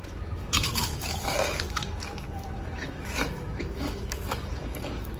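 Crispy fried chicken crust crackling and crunching as fingers pull a piece apart, in scattered faint crackles, the strongest about half a second in.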